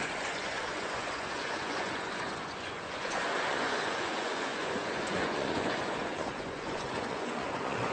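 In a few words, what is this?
waves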